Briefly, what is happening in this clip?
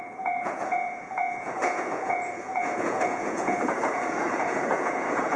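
Japanese level-crossing warning bell ringing in a steady, evenly repeated two-tone ding.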